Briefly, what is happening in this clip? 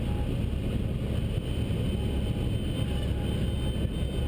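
Cessna 152 Aerobat heard from inside the cabin during a spin: the four-cylinder Lycoming engine and propeller drone steadily under loud air rush past the airframe.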